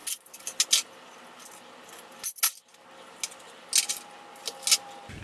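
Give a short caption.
Quick, irregular clicks and clatter of the plastic parts of a Brother printer/scanner being pried apart and handled.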